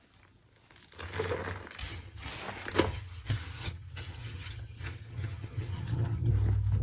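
Wet squishing and crackling of a foamy, lathered lump of recycled powder being squeezed and kneaded by a gloved hand in soapy water, in a run of irregular squelches. A low steady hum sets in about five and a half seconds in.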